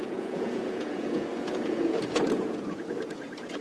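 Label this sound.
vehicle engine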